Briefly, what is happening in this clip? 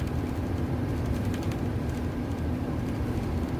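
Motorhome driving along a paved road: a steady engine drone with tyre and road noise, even throughout.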